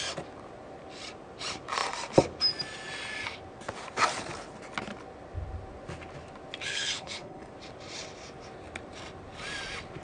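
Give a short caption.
A gloved, trigger-operated gripper scraping and rubbing against a tabletop and a small cardboard box in short irregular strokes, with a few sharp clicks and knocks among them. A faint steady hum runs underneath.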